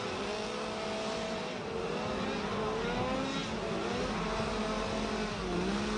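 Several gas chainsaws revving up and down at once, over the noise of a crowd.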